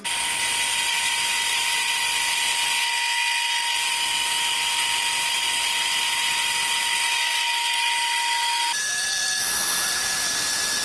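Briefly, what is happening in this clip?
A miter saw cutting through a thick aluminium bar.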